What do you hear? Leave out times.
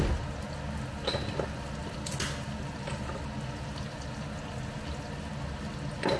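Button mushrooms simmering in steak broth in a frying pan on a gas burner, a steady low bubbling hiss.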